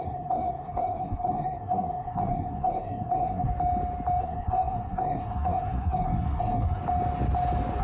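Japanese level-crossing warning bell ringing steadily, about three strikes a second. Near the end a rising rush comes in underneath as the freight train, hauled by an EF510 electric locomotive, approaches.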